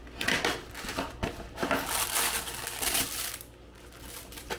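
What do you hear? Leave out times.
Plastic wrapping crinkling and cardboard packaging rustling and knocking as parts are unpacked by hand, in irregular bursts with short pauses between them.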